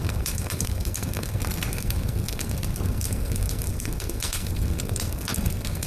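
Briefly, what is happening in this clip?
Wood fire crackling: irregular pops and snaps of burning firewood over a steady low rumble of the flames.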